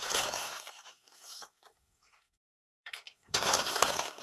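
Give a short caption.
Bubble-wrap packaging and a paper shopping bag being handled, crinkling and rustling in three bursts.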